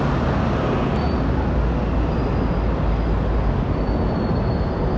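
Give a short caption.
Steady roar of a Boeing 787-9's Rolls-Royce Trent 1000 jet engines as the airliner climbs overhead, a deep rumble with a broad rushing noise above it.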